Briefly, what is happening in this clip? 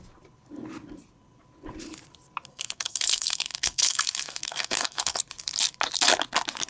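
Foil trading-card pack wrapper being torn open and crinkled by hand.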